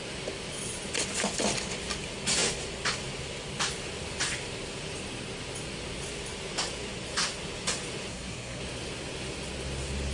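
Scattered light clicks and taps from a cardboard tube of coloured pencils being handled, over a steady low room hum. A low rumble swells near the end.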